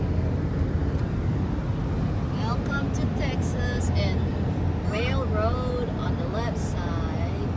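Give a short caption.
Steady road and engine noise inside a car's cabin while driving on the highway, a low even rumble.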